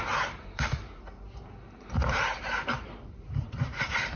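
Kitchen knife cutting a peeled orange into pieces on a wooden chopping board: several knocks of the blade on the board, the loudest right at the start, with wet slicing sounds between.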